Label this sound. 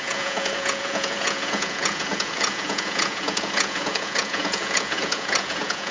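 wrapping machine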